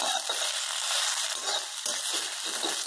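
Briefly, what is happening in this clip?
Cut okra sizzling in oil in a wok while a spatula stirs and scrapes through it, irregular scraping strokes over a steady frying hiss.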